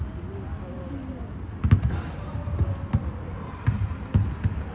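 Basketball being dribbled on a hardwood gym floor: irregular, sharp thumps of the ball hitting the boards, most of them from about two seconds in.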